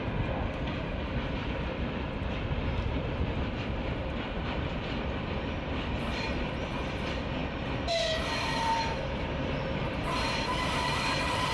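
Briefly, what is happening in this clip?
Diesel locomotives running through a rail yard with a steady engine rumble and wheel-on-rail noise.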